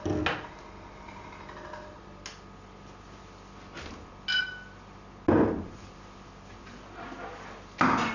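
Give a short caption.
Glass lab beakers knocking and clinking as they are handled and set down on a bench, in a string of separate knocks and clatters.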